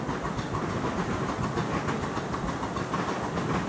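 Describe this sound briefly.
Small hand-pushed railway turntable turning with a miniature locomotive on it: a steady metallic rumble with rapid small clicks as its wheels roll round the ring rail.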